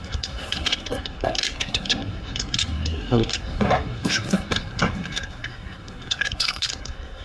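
Steel pistons, shaft and retaining plate of an axial piston pump clinking against one another and against the cast housing as they are worked loose and lifted out by hand: a run of irregular sharp metallic clicks and clinks.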